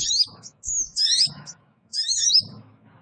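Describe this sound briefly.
Olive-backed sunbirds (sogon) giving rapid, high-pitched sharp calls in quick series, several overlapping, broken by short pauses. These are the shrill 'scream' calls used as a lure to draw wild sunbirds in.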